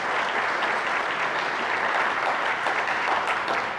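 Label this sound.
applause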